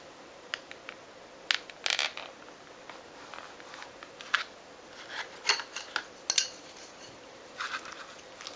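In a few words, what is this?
plastic film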